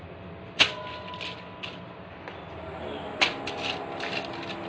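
A few sharp clicks and light crinkles of handling as raw chicken thighs are laid on a foil-lined baking tray, the loudest click about a second in and another just past three seconds.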